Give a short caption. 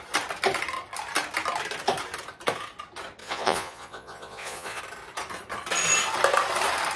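Steel balls launched through a 1972 Nishijin Model A pachinko machine, clicking and rattling off the playfield pins.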